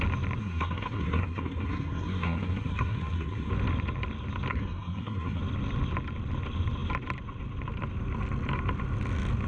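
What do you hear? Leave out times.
Bandolero race car's engine running steadily at racing speed, heard from inside the car.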